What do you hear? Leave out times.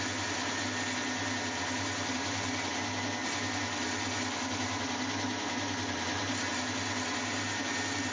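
Milling machine running with an end mill cutting a 3/8 inch bore into a small metal tailstock casting: a steady machine drone with the cutter's chatter and a regular low pulsing.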